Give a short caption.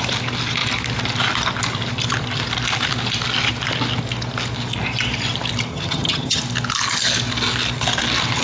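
Close-miked chewing and crunching of tortilla chips from loaded nachos, with irregular small crunches and bites throughout over a steady low hum.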